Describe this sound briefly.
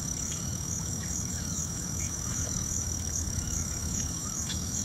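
Steady, high-pitched insect chorus trilling on one pitch, with scattered faint chirps and a low background rumble of outdoor ambience.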